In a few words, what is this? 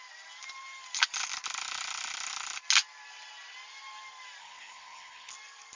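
hammer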